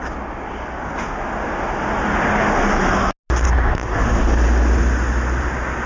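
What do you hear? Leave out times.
Road traffic: several cars pass one after another, each swelling and fading.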